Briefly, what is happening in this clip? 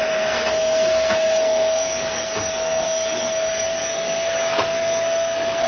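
Canister vacuum cleaner running on a carpet.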